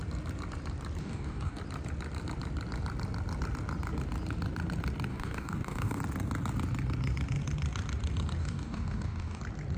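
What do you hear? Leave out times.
City street traffic: car engines running and passing on a boulevard.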